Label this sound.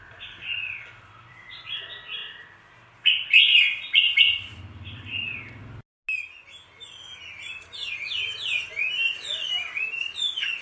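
bird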